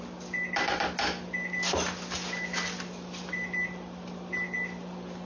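Electric oven beeping: a short high beep about once a second, as an alert that keeps repeating. A few sharp clatters from cooking at the pot come about a half and one and a half seconds in, over a steady low hum.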